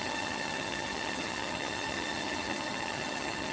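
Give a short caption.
Ninja Creami ice cream maker's motor spinning its blade down through a frozen pint on the sorbet program: a steady high whine over a low rumble.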